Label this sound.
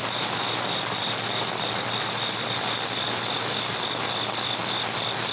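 rain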